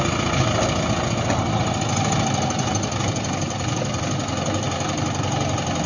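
Diesel engine of an ACE mobile crane idling steadily.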